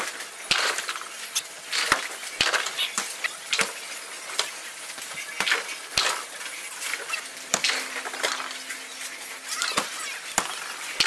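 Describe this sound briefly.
Bowling alley clatter: pins crashing and balls knocking on the lanes, with many sharp, irregular wooden cracks and clacks.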